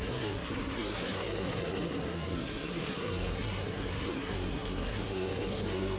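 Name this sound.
wind, surf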